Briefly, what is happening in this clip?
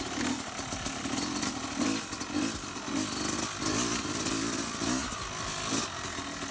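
Yamaha dirt bike engine running as the bike is ridden around a rut, the throttle opening and closing in repeated surges.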